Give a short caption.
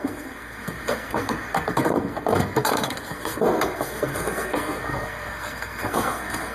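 Parts being handled in a pickup's engine bay during reassembly.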